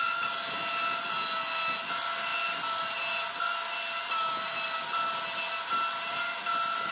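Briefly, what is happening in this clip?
CNC router spindle whining steadily as its bit carves fluted grooves into a wooden panel, over a hiss of cutting. The pitch of the whine shifts slightly now and then.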